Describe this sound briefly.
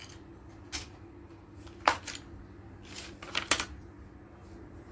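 Flat cut-out model-kit pieces being sorted and handled by hand: light rustling and a scattering of sharp clacks.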